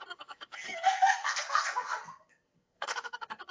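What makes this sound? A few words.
laughter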